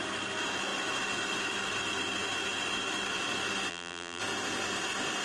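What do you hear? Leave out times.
Pin-on-disc tribometer running: a steady whir and hiss of the motor-driven test disc spinning, with a high steady whine over a low hum.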